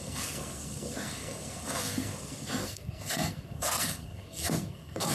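Wooden spatula stirring and scraping whole-wheat flour around an iron kadai as it roasts, in short strokes about every half second that get louder in the second half.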